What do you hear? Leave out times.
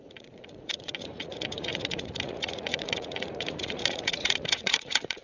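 A player moving on foot with airsoft gear: rustling and a rapid, irregular clatter of equipment rattling and clicking.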